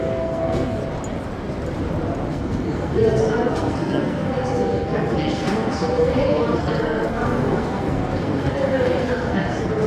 Sushi-Takeaway in der Wartehalle des Heilgenstadt Bahnhofs.